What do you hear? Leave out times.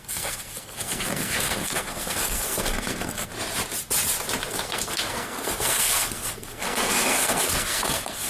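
Cardboard shipping box being handled and unpacked: irregular rustling, rubbing and scraping of cardboard and paper packaging, with the box sliding on the wooden bench and occasional short knocks as flaps are pulled open.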